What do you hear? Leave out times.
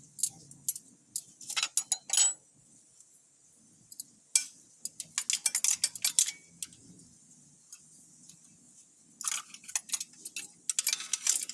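Metal spanner and steel fuel-line fittings clinking and tapping against the engine in irregular clusters of sharp clicks, with a low steady hum underneath, during diesel injector replacement work.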